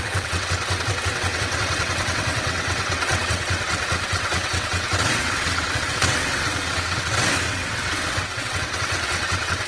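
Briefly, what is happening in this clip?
Ducati S2R 1000's air-cooled L-twin running on its stock silencers: a steady, pulsing idle.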